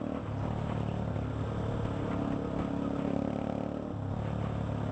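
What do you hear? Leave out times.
Motorcycle engine running steadily under way, heard from the bike itself.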